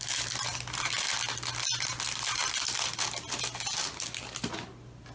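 Clear plastic packaging crinkling as it is handled and opened, with quick crackles for about five seconds before it stops.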